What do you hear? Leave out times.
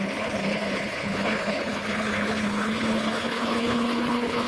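Dodge Ram pulling truck's turbocharged Cummins diesel engine running at full throttle while it drags a weight-transfer sled. The engine note holds steady.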